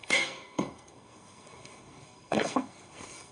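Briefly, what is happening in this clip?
Soft hammer tapping the side of a Harley-Davidson Milwaukee-Eight's cam chest cover to break it loose: about ten sharp knocks and clinks, irregularly spaced, some ringing briefly.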